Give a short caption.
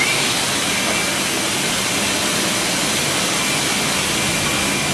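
IMA Quadroform C 80/280 CNC woodworking machining centre running, its spindle and dust extraction giving a steady loud rushing noise with a faint high whine.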